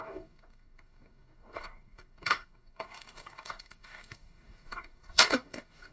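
Handling a metal Premier hockey card tin box: scattered clicks and taps as it is opened and the sealed pack is slid out, with a sharp clack about two and a half seconds in and a louder one about five seconds in.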